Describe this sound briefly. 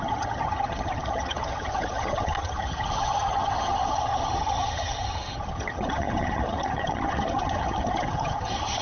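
Scuba regulator breathing heard underwater.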